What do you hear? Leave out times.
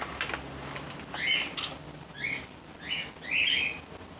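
A small bird chirping.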